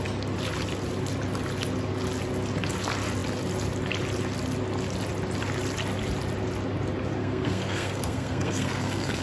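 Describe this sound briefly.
Gloved hands mixing crumbled ricotta into roasted capsicum strips in a plastic bowl: faint soft squelches and glove rustles over a steady low hum.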